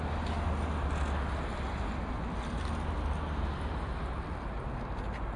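Steady street traffic noise with a low rumble underneath.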